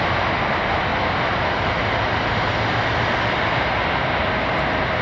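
Turbofan engines of an Embraer 195 airliner running as the jet moves along the runway: a steady, even rushing jet noise with no rise or fall.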